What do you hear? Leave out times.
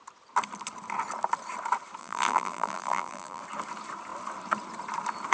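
Ridas 26 sailboat being sailed: sail cloth flapping and lines, blocks and fittings knocking and rattling as the crew handle the sail, in gusts.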